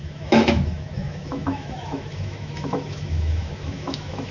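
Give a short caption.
A few light knocks.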